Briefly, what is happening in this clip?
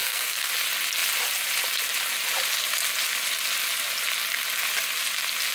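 Food frying in a pan, a steady sizzle with scattered small pops.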